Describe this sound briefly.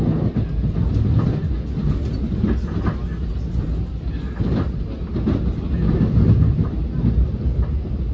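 NJ Transit Multilevel passenger coach rolling along, heard from inside the cabin: a steady, loud low rumble from the wheels and track, broken by several sharp clicks and knocks as the wheels pass over the rails.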